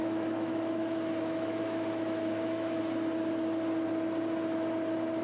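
Self-propelled forage harvester running steadily while it cuts corn for feed, heard inside its cab: a constant mechanical hum with a held tone over it.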